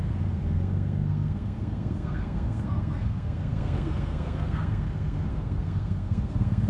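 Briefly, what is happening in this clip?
Steady engine and road rumble from riding in the open back of a songthaew (baht bus) in city traffic.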